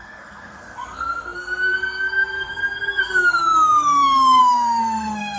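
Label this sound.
police siren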